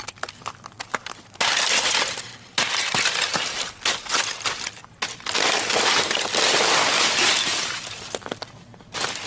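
Candle ice being pushed apart underfoot: a patter of small clinks, then loud crunching, splintering bursts about 1.5, 2.5, 5.5 and 6.5 seconds in as the column-like ice crystals break away, with a glassy tinkle.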